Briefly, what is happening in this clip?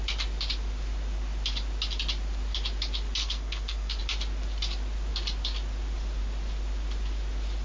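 Computer keyboard being typed on slowly and unevenly, a few keystrokes at a time with pauses between, over a steady low hum.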